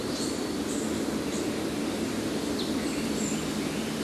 Parque da Cantareira - Núcleo do Engordador - Trilha da Mountain Bike - i
Register of activity in the morning.